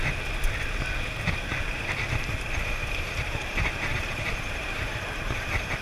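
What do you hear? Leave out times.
Road bike riding along asphalt, heard from a handlebar-mounted camera: a steady rush of wind and tyre noise.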